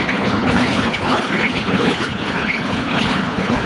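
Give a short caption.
Freight trains rolling past close by.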